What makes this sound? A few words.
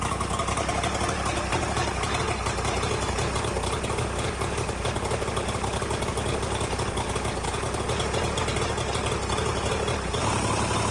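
outboard motor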